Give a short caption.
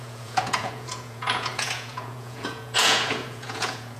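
Scattered sharp metallic clicks and knocks of tools and parts being handled.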